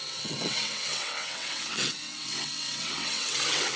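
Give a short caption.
Electric RC 3D helicopter (Synergy E5 stretch on a 12-cell pack with 695 mm blades) flying aerobatics: a steady high motor whine over rotor blade noise that shifts in pitch as the head speed and blade pitch change.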